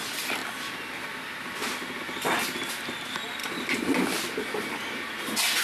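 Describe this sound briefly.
Hands handling a polyester dog collar and leash: irregular small clicks and knocks from the plastic side-release buckle and fittings, with light rustling of the webbing.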